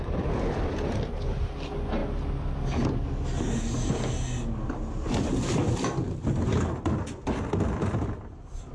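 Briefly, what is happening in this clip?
EZ Pack rear-loader garbage truck running close by with a steady low rumble, under repeated knocks and clatter of plastic wheeled trash carts being handled and emptied into the hopper.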